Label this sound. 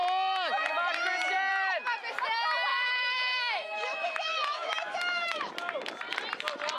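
crowd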